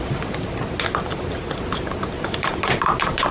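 Light clicks and taps: two about half a second in, then a quick run of about eight near the end.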